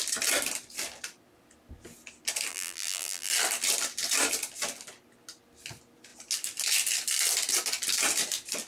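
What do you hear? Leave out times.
Foil trading-card pack wrappers crinkling and tearing open.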